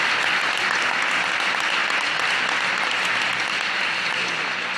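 Theatre audience applauding: many hands clapping, thinning and fading toward the end.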